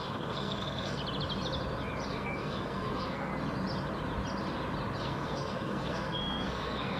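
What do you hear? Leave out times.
Small songbirds chirping and singing in quick, scattered notes over a steady background hum of traffic.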